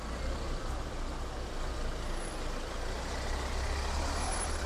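Street traffic dominated by the steady low engine rumble of a large vehicle, which grows louder about three and a half seconds in.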